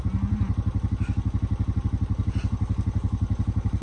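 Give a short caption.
A herd of beef cattle mooing and bawling over the steady hum of a small farm vehicle's engine.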